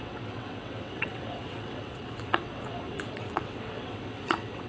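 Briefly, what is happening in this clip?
Pieces of slate being bitten and crunched between the teeth.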